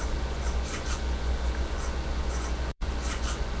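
Steady low hum with faint scattered rustles and light ticks. The sound cuts out completely for an instant a little before three seconds in.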